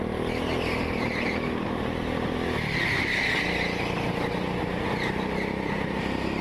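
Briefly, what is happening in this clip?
Go-kart engine heard from on board, running hard with its pitch rising and falling as the kart works through the corners.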